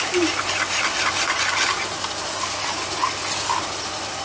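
Wire whisk stirring a thin flour-and-milk batter in a bowl, a soft wet swishing that is strongest in the first two seconds, with a sharp tap at the very end.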